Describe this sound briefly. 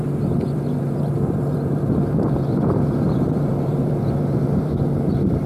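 Outdoor ambience.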